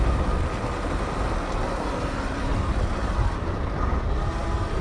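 Electric dirt bike being ridden through sand: steady wind rumble on the rider's microphone, with a faint high motor whine.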